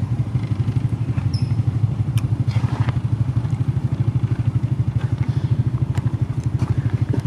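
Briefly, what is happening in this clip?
A steady low engine hum with a fast, even pulse, like a motor idling.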